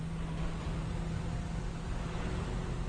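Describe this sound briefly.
Steady drone of a coach's engine and road noise, heard inside the cabin at highway speed.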